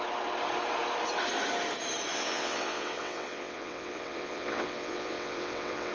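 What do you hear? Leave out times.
Stationary passenger train's underfloor equipment running: a steady mechanical hum with several held tones over a hiss.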